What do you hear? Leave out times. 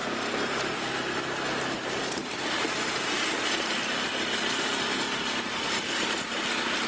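An ATV's engine running steadily as it is ridden along a dirt trail, its pitch wavering a little up and down.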